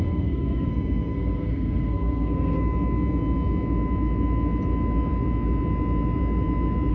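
Airbus A321neo in flight, heard from inside the cabin beside the wing: a steady deep roar of its CFM LEAP-1A turbofan engines and airflow, with a thin high whine held at one pitch on top.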